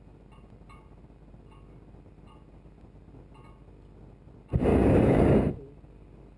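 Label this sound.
balloon burner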